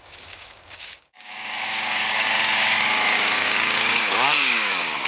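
Footsteps rustling in dry leaves for about a second, then a gas chainsaw running at high revs. Its pitch dips and comes back up about three-quarters of the way through, and it fades out near the end.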